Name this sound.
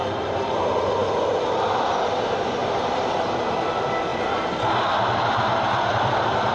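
crowd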